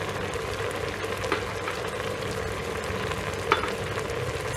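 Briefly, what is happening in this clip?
Mutton tripe with tomatoes and garlic cooking down in its liquid in an open aluminium pressure cooker, making a steady bubbling sizzle.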